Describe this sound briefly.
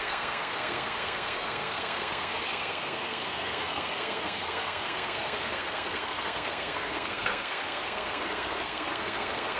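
Mine-train roller coaster cars rolling steadily along the track through a tunnel.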